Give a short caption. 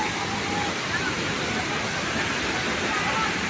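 Steady roar of a large waterfall in heavy flow, with a crowd's voices faintly over it.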